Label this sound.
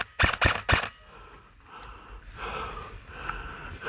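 airsoft gun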